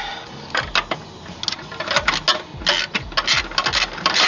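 Hand ratchet wrench clicking in quick runs as a bolt is worked by hand, with scattered sharper metal clicks between the runs.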